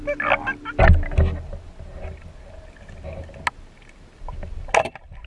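Water sloshing and splashing around a GoPro mounted on a spear as it dips from the surface to underwater, muffled, with a few sharp knocks: one about half a second in, another partway through and two near the end.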